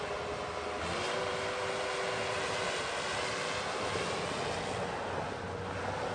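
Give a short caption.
2005 Bobcat S185 skid steer loader's 56-horsepower diesel engine running steadily with a constant whine over it as the machine drives about and lifts its bucket.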